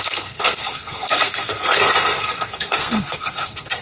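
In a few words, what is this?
branches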